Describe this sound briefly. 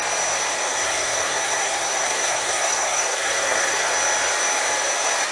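VACLAB X11 Pro cordless stick vacuum cleaner running, a steady high motor whine over the hiss of rushing air. The whine dips briefly a couple of times.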